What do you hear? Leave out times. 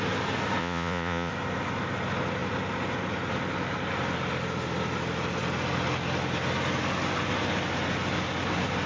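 Sonalika DI-50 RX tractor's diesel engine running steadily while under way, heard from the driver's seat.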